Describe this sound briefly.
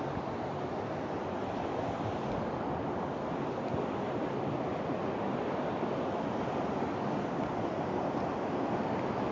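Waterfall and cascading stream water rushing steadily over rocks.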